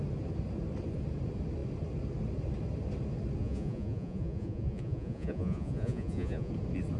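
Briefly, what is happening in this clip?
Steady low drone of an airliner cabin, with paper pages of a menu booklet rustling and clicking now and then as they are turned.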